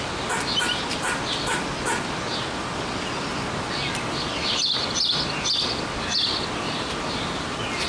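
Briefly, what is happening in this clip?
Small birds chirping.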